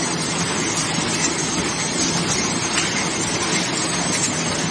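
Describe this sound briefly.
Eccopac Ares W box-motion flow-wrap packing machine running, a steady mechanical whir and rattle with a faint low hum underneath.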